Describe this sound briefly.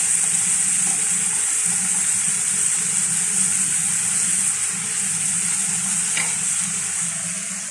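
Shrimp and bell pepper strips sizzling in a frying pan as they are stirred with a wooden spoon: a steady frying hiss.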